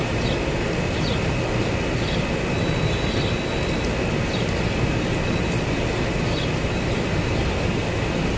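Steady background rumble and hiss, with faint high chirps about once a second and a thin, faint high whistle joining about two and a half seconds in.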